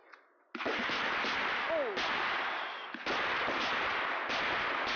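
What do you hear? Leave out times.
Fireworks going off.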